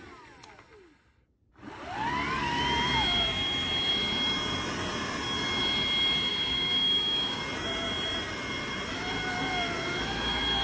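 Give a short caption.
Hoover ONEPWR Evolve Pet Elite cordless upright vacuum running, a steady high whine over suction noise.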